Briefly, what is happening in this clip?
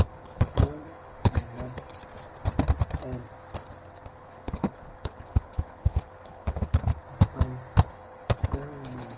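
Computer keyboard being typed on in irregular bursts of keystrokes, over a faint steady hum.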